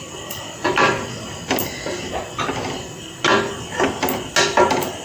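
A spatula stirring boiled eggs through a thick curry in a steel kadai, giving a handful of short knocks and scrapes against the pan, the strongest about half a second in and again around three and a half to four and a half seconds in.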